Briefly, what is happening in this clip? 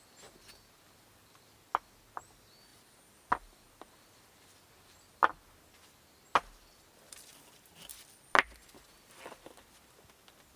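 Sharp, hard knocks, about eight of them, spaced irregularly, from hand work at a stone-ringed hearth.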